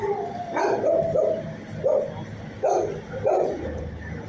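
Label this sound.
dog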